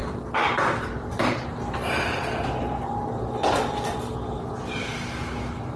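Sharp plastic clicks and taps, about four in all with the second the loudest, as the body clips and plastic body of a Kyosho Mad Wagon RC truck are worked loose, with soft rustling between them.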